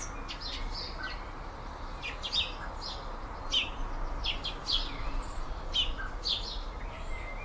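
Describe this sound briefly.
Wild birds chirping and calling, with many short high-pitched calls scattered throughout.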